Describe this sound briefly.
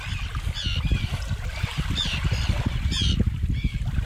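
Small waves lapping and washing over a pebbly sand beach, with short fizzing splashes as each one breaks and runs back.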